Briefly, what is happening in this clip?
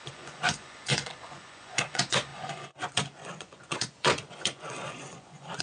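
Fingerboard clacking on a wooden tabletop: irregular sharp clacks of the small deck and wheels popping off and landing, often in quick pairs.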